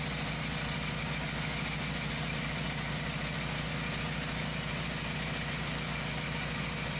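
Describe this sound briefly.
Engine of a portable hydraulic band sawmill running steadily under load while the band blade saws through a log, with dense sawing noise over the engine's drone.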